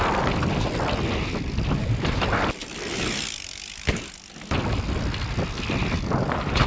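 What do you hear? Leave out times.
Mountain bike riding fast down a dirt trail: wind buffeting the microphone over tyre noise and the knocks and rattles of the bike on rough ground.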